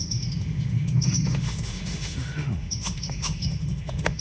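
Red squirrel chattering in an alarm call: runs of short, high chirps that step down in pitch, once at the start and again in the second half, with a few soft knocks and rustles.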